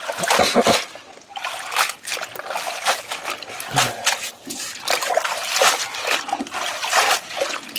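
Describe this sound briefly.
Water splashing and trickling in irregular bursts as greens are washed by hand.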